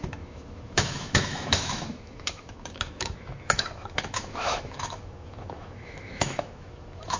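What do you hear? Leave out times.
A broken chisel being struck with a makeshift hammer against a Hermex disc detainer padlock.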